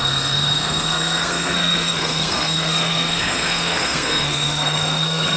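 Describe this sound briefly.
Twin turbofan engines of a Kawasaki T-4 jet trainer running at ground idle: a steady high whine.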